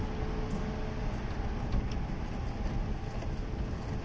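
JNR 185 series electric multiple unit running on the line: a steady low rumble of wheels and running gear. A faint steady tone in it drops away about a second in.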